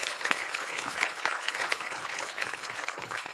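Audience applauding to welcome a speaker, the clapping easing off near the end.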